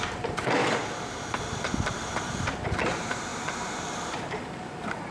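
Hyster N40FR electric reach truck operating: a steady electric motor whine with a loud clunk a little under a second in and several lighter clicks and knocks over the next few seconds, the whine stopping near the end.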